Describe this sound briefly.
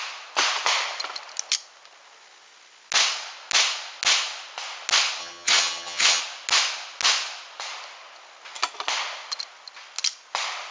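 Semi-automatic pistol fired rapidly in an IDPA stage.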